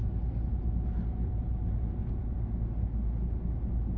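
Steady low rumble of a semi-trailer truck cruising on the highway: engine and road noise heard from inside the cab, with a faint steady whine above it.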